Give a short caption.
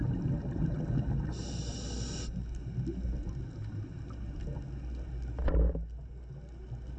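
Scuba diver breathing through a regulator underwater.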